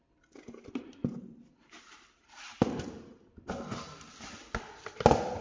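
Handling noise from plastic basins of Sichuan peppercorns being moved and tilted: a few sharp knocks mixed with short rustles, the loudest knock near the end.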